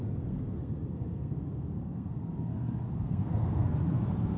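Low rumble of the Supertech twin towers collapsing after their controlled-implosion demolition, a steady low noise that grows louder about three seconds in.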